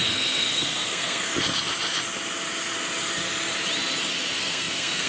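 Cordless drill boring a 35 mm hinge cup hole in MDF with a Forstner bit, over the steady running of a dust extractor. A high whine drops away about half a second in and returns about three and a half seconds in.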